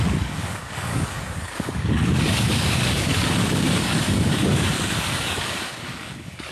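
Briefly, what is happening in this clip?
Wind rushing over the microphone of a skier's camera during a fast descent, with skis hissing and scraping over hard, wind-crusted snow.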